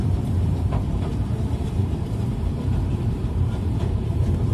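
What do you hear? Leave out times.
Steady low rumble of a narrow-gauge train running along the track, heard from on board, with a few faint clicks from the rails.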